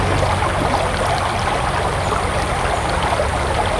中路坑溪, 桃米里 Puli Township - streams
streams sound
Zoom H2n MS+XY
Nantou County, Puli Township, 投68鄉道73號, 5 May